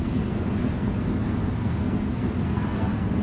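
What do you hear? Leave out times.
Busy city street ambience: a steady low rumble of traffic and crowd noise.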